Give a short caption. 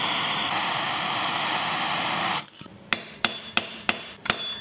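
A MAPP gas torch burns with a steady rushing noise, heating the eye of an axe head. In between, a ball-peen hammer strikes the hot eye against a sledgehammer head used as an anvil, metal on metal, to beat the dented, mushroomed eye back out flat.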